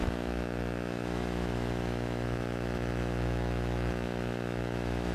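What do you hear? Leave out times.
Electric motor and geartrain of an Axial Scorpion RC crawler driving, heard from its onboard camera over a steady electrical buzz.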